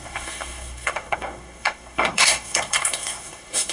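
A kitchen knife and a ceramic plate clinking and knocking against each other and the counter: a scattered run of sharp clinks, loudest about two and a half seconds in and again near the end as the knife is laid down on the plate.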